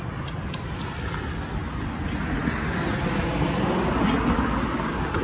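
A car driving past on the street, its tyre and engine noise swelling from about halfway through and loudest near the end.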